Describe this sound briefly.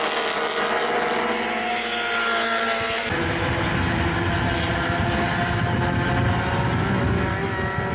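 Several small-displacement race car engines running at high revs as the field laps the circuit, their pitches rising and falling against one another.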